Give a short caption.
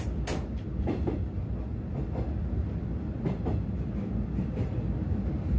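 Interior running noise of a JR 415-series electric multiple unit at speed: a steady rumble of wheels on rail.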